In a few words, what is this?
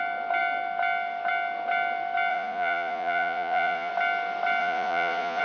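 crossing bell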